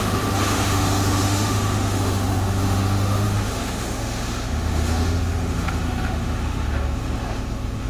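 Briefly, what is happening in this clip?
Heavy diesel engines of a Case 845B motor grader and a single-drum road roller working gravel.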